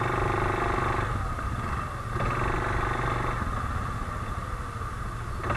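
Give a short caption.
ATV engine running at trail speed: a faint, steady low rumble, with a higher engine note coming and going several times.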